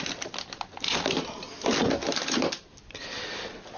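Cables, plugs and tools being rummaged through and pulled out of a plastic crate: clattering and rustling in a few bursts, quieter near the end.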